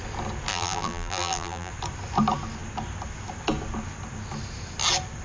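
Hand socket ratchet clicking as the 8 mm bolts of a motorcycle's oil filter cover are undone: a few scattered sharp clicks, then a quick run of ratchet clicks starting near the end.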